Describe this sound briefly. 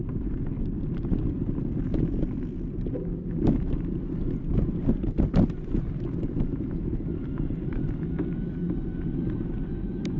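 Specialized Turbo Kenevo SL electric mountain bike ridden along a dirt forest trail.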